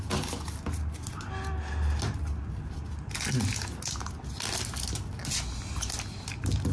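Foil Pokémon booster-pack wrappers crinkling as they are handled, in several short bursts through the second half, with cards shuffling quietly before that.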